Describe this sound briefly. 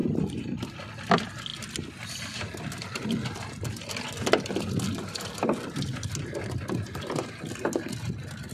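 Sea water lapping and sloshing against a small boat's hull, with several sharper slaps of waves breaking against it.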